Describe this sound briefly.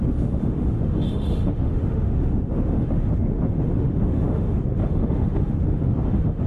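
Steady low road rumble and wind buffeting the microphone from a moving vehicle, with passing city traffic around it.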